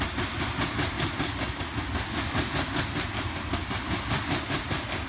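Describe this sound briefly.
Freight train cars, gondolas and tank cars, rolling past close by: loud, steady, rapid clatter of steel wheels on the rails.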